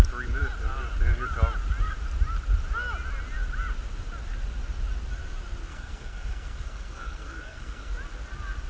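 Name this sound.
bird flock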